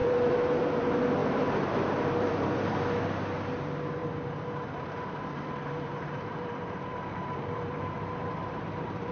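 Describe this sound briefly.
Tractor and large feed mixer wagon running as it unloads feed: a steady mechanical drone with a constant whine.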